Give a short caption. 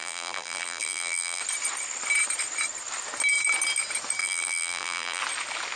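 Mountain bike rattling and clinking over a rough dirt and gravel trail.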